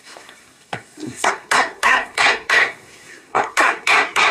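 Yellow-headed mallet tapping on a wooden board laid over a can's lid, driving the lid down to seal it: a run of sharp knocks, a short pause, then a quicker run at about four taps a second.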